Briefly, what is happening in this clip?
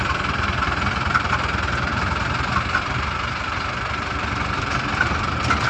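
Pickup truck's engine running and tyres on a rough dirt track, heard from inside the cab: a steady low rumble.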